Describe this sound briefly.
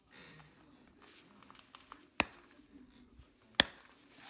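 Flint knapping with a copper flaker on heat-treated Flint River chert: light scraping and rubbing of copper on stone.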